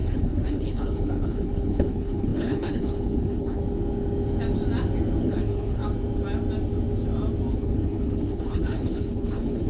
Berlin-Friedrichshain, Berlijn, Duitsland - 1 minute S-Bahn trip.
1 minute S-Bahn trip from Treptower Park to Ostkreuz. Binaural recording.
13 September 2012, 23:15